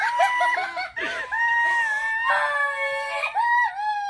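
Girls squealing and shrieking with excitement: several high-pitched voices cry out in long, held notes that overlap near the middle.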